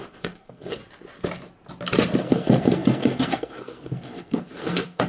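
Cardboard case and packaging being cut and pulled open by hand: a quick run of clicks, scrapes and rustles, busiest and loudest in the middle.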